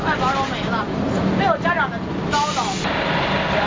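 City bus running, a steady rumble with voices talking over it, and a short sharp hiss about two and a half seconds in.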